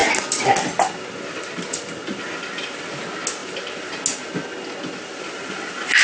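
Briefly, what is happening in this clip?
A dog's claws and paws clicking and skittering on a ceramic tile floor as it pounces after a laser dot.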